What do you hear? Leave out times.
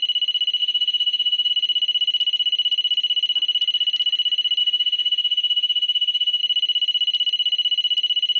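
E/One grinder pump alarm sounding one steady, unbroken high-pitched tone while the pump runs in alarm mode: the on/off pressure switch is stuck off, so the pump is started only by the alarm switch.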